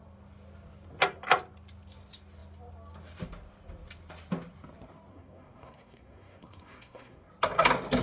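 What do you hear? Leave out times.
Coin-operated kiddie ride train: scattered sharp clicks and metallic jangles over a low steady hum.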